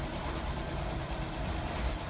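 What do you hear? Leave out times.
Scania L94UB single-decker bus heard from inside the saloon while under way: diesel engine running with a continuous low rumble and road noise.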